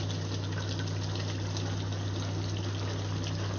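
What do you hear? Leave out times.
Thick prawn malai curry bubbling in a wok in its finishing stage, with a silicone spatula stirring through it and faint scattered pops and ticks. A steady low hum runs underneath.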